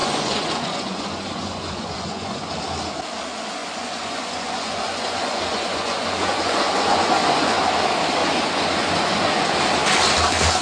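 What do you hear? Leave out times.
LEGO City battery-powered train motors whirring and wheels rattling along plastic track.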